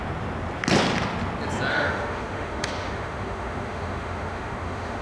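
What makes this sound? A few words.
ball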